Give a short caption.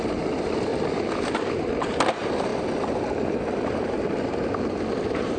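Skateboard wheels rolling steadily over pavement with a continuous rumble and a few sharp knocks along the way.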